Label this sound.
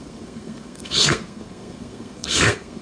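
kitten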